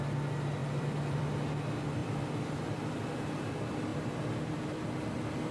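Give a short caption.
Military helicopter's engines running, heard from inside the cabin as a steady drone with a low hum.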